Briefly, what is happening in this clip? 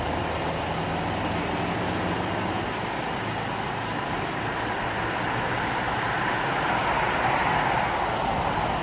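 Road traffic: vehicle engines and tyre noise.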